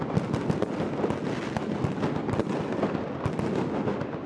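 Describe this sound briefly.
Mascletà firecracker barrage.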